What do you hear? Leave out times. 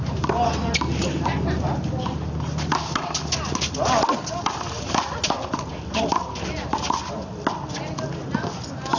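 Small rubber handball slapped by hand and smacking off the concrete wall and court, in irregular sharp knocks, with voices talking in the background.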